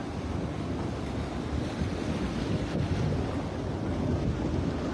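Sea surf washing in over rocks at the water's edge, a steady rushing wash, with wind buffeting the microphone. A brief low thump about three seconds in.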